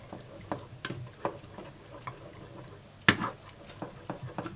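A utensil tapping and scraping against a bowl as a thick green pastry mixture is stirred: a few scattered light ticks, with one sharper knock about three seconds in.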